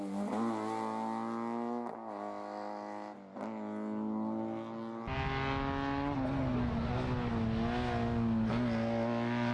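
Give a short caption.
Race-prepared classic Fiat 500 slalom car's engine revving hard, its pitch climbing and dropping again and again as the car accelerates and lifts off through gear changes and bends. The sound jumps abruptly a couple of times where shots from different spots are joined.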